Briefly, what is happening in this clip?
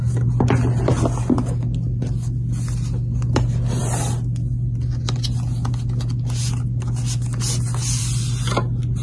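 Paper and cardboard packaging of an Apple Watch box being unpacked: rustling, sliding and the peeling of a paper sleeve, with scattered sharp taps and clicks.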